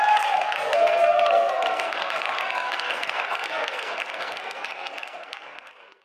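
Audience applauding, with voices cheering and whooping over the clapping, fading out near the end.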